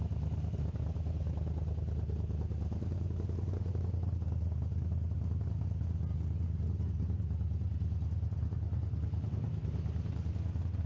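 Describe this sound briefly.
Engine idling with a steady, low, even rumble.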